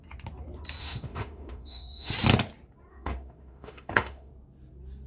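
Workshop handling noises from wood and tools: scattered clicks and knocks, one louder brief scraping noise about two and a half seconds in, and sharp knocks a little after three and four seconds.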